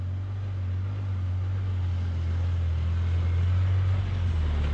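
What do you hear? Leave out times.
Polaris Ranger side-by-side utility vehicle running as it drives along a dirt trail.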